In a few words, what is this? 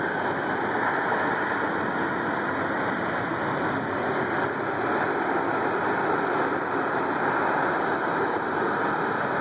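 jet engine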